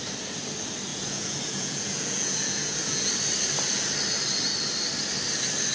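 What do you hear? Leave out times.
Night Lions Tech N227 toy quadcopter in flight: the high-pitched whine of its four small electric motors and propellers, its pitch wavering up and down with the throttle.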